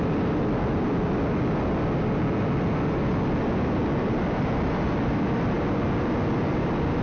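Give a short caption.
Motorcycle engine pulling through the gears.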